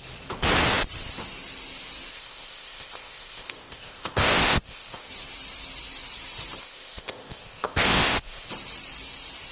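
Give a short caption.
Pneumatic wire label folding machine cycling.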